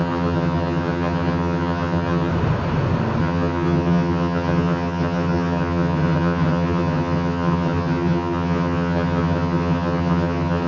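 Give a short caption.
Steady whir of an electric desk fan running.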